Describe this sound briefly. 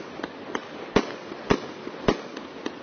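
Crown Pyrotechnics CP132-100 100-shot vertical firework cake firing shot after shot.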